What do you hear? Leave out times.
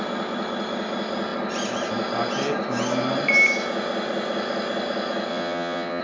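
Hydraulic pump of a 1/14 scale metal RC wheel loader whining steadily while the boom lifts the bucket.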